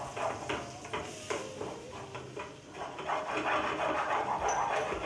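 Wooden spatula stirring and scraping flour and melted butter around a non-stick frying pan in quick repeated strokes, with a light sizzle of frying underneath.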